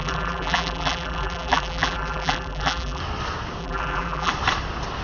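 Scattered airsoft gunfire: about a dozen sharp clicks at irregular intervals, over a faint rustle.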